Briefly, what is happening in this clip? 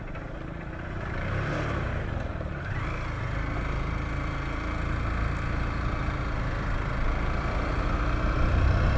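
A motorcycle engine running on the move, with wind rushing over the microphone.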